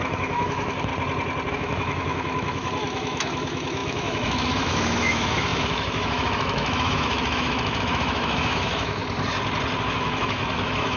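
Small engine running with a rapid, even chugging, a little louder from about four seconds in.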